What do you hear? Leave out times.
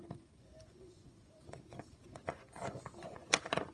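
Small plastic toy figurines handled and knocked against a desk: scattered clicks and taps.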